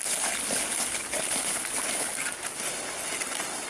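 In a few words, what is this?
footsteps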